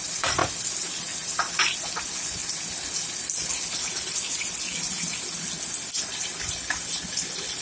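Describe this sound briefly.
Catfish pieces frying in a pot of hot oil.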